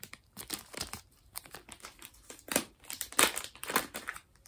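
Small clear plastic bag holding a wax melt sample crinkling as it is handled: irregular crackles, loudest around three to four seconds in, fading out just before the end.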